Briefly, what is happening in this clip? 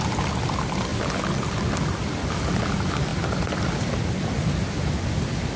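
Liquid being poured, a drink going into a cup, with faint crackling clicks.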